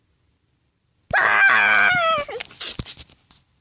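A loud, high-pitched vocal screech about a second long, its pitch sliding down, voiced as a toy dinosaur's cry. It is followed by a few sharp clicks and knocks as the plastic toy dinosaurs are handled on the carpet.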